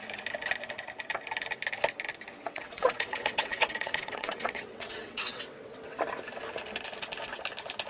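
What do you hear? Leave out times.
Hand screwdriver driving a screw into plywood, with rapid clicking.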